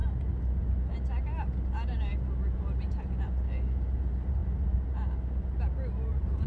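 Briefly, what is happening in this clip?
Steady low drone of road and engine noise inside a moving car's cabin.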